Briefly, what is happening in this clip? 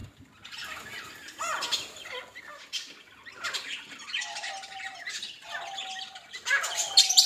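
Birds calling.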